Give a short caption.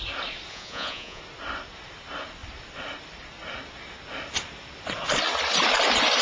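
A bull terrier swimming.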